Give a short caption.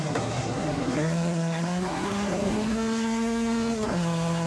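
Rallycross race car's engine running hard through a heat.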